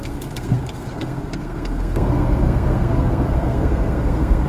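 Car interior: the turn-signal indicator ticking evenly over a low engine and road rumble for about two seconds, then a sudden step to louder engine and tyre noise as the car drives on.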